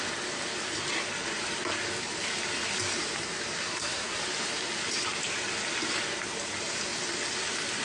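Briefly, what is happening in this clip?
Cabbage, sausage and mushrooms sizzling steadily in a frying pan as they reheat.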